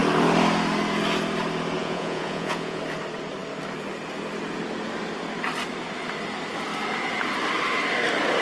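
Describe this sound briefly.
A motor vehicle passing.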